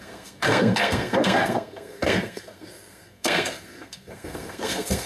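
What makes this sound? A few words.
handling noise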